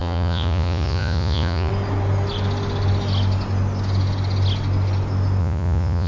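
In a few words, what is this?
bird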